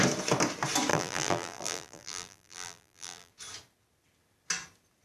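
Wires being pushed through a hole in a Snapper mower's metal handle tube, scraping and clicking against the metal. The sound is busy for about two seconds, thins to a few separate clicks, and ends with a single click near the end.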